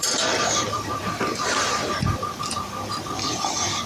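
Light scattered taps and clinks: a sharp click about a quarter second in and a dull knock a little after two seconds, over a faint steady ticking.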